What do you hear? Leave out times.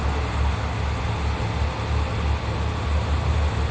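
Steady low rumble of a KiHa 54 diesel railcar's engine idling, heard from inside the car. Another diesel train passes on the adjacent track.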